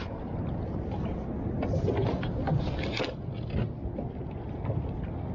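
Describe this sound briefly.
Lake water chopping against the hull of a small boat, with wind on the microphone.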